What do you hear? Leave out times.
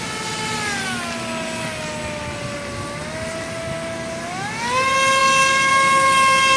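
Aquacraft Cajun Commander RC airboat's engine and propeller buzzing across the water.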